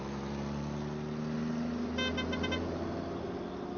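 Vehicle engine running, its pitch rising slowly, and about two seconds in a horn gives about four quick toots.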